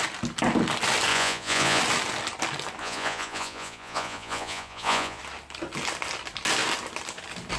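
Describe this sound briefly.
Plastic courier mailer bag crinkling and crackling as it is handled and pulled open.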